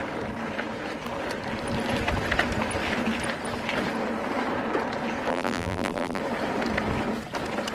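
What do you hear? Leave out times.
Mountain bike ridden down a dirt singletrack trail: steady rumble of tyres and rattle of the bike, with an even hum throughout and a few sharp knocks as it hits bumps.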